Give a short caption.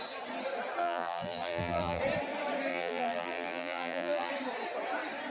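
Several men talking and calling out at once, overlapping chatter with no single voice standing out.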